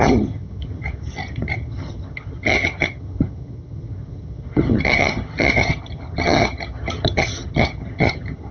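Scottish terrier growling and giving short, gruff barks as it attacks and shakes a toy pig: a string of brief outbursts, bunched together in the second half.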